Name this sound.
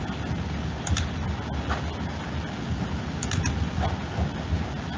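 computer clicks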